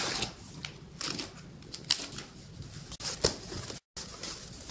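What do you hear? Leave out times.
A taped cardboard box being slit and opened by hand.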